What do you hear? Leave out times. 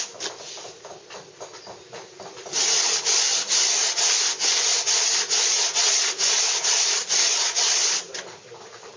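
Large coarse-toothed hand saw cutting into a block of soft Bath stone, a gritty rasp on each quick, even back-and-forth stroke.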